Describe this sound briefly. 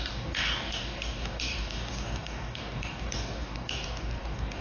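A run of sharp taps and clicks made with the hands.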